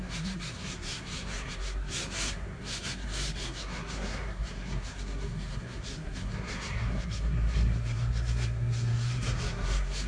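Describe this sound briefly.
Graphite pencil shading on paper: many quick, scratchy back-and-forth strokes rubbing tone into a sketch.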